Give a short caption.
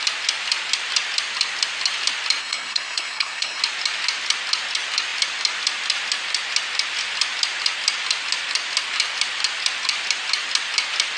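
Wind-up mechanical kitchen timer ticking while it runs down. Its gear escapement gives a faint, fast, perfectly even train of light ticks.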